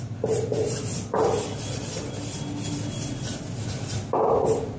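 Marker pen writing on a whiteboard: a few faint strokes, with sharper ones about a second in and near the end.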